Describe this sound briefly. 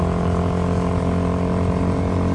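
Steady engine drone and road noise heard from inside a moving vehicle.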